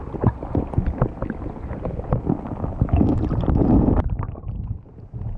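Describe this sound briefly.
Muffled underwater sloshing and gurgling with many sharp clicks and knocks, heard from a microphone held under the water while a hand holds and lets go of a bass.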